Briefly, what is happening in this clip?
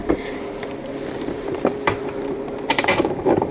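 Scattered light clicks and taps of screws being started into the front fairing of a Harley-Davidson Low Rider ST and the fairing being shifted into line.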